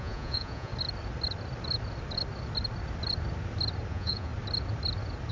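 A cricket chirping steadily, about two short chirps a second, over a low steady background rumble.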